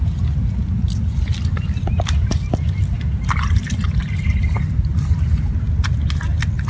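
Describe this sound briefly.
Hands sloshing and scooping in shallow muddy water, with drips, small splashes and wet squelches as fish are picked out into a wire-mesh basket trap. A steady low rumble runs underneath.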